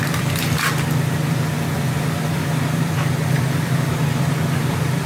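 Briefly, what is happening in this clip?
Steady low background hum.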